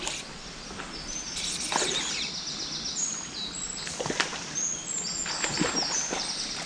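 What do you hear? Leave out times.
Songbirds singing: high, quickly repeated notes in short stepped phrases, in two long spells. A few brief rustling knocks cut through.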